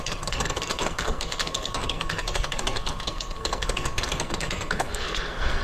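Typing on a computer keyboard: a fast, continuous run of light keystroke clicks, with a faint steady tone underneath.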